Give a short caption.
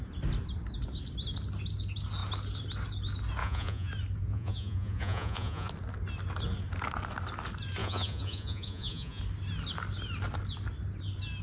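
Songbirds singing.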